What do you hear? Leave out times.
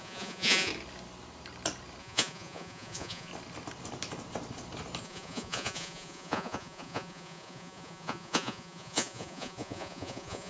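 A small screwdriver working on the screws of a Palm III PDA's back case: scattered light clicks and scrapes, with a few louder taps.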